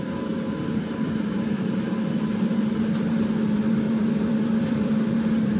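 WAP-7 electric locomotive running with a steady hum that grows slowly louder. A hiss comes in near the end.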